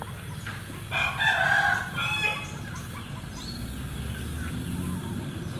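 A rooster crows once, about half a second in, one loud call lasting about a second and a half.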